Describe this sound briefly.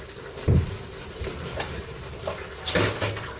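Kitchen work at the cooking pot: a steady watery hiss with scattered knocks and clinks.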